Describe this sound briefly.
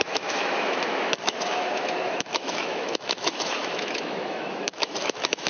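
Several small-bore .22 biathlon rifles firing on the prone range, many sharp cracks in quick, irregular succession. Behind them runs a steady crowd noise.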